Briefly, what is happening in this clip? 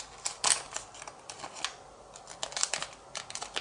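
Origami paper being handled and folded by hand: faint, irregular crisp crinkles and ticks as a flap is wrapped over an edge and creased.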